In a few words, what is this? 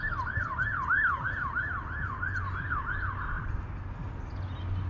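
siren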